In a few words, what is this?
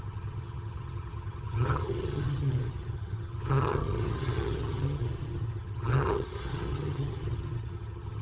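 car engine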